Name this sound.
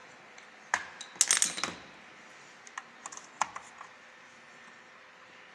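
handling noise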